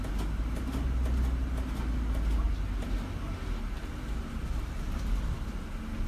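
Double-decker bus running, heard from the upper deck: a deep, steady engine and drivetrain rumble, loudest about one and a half to two and a half seconds in, with a few light rattles early on.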